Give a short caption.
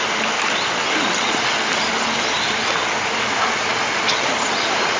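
Steady outdoor ambience at a pond's edge.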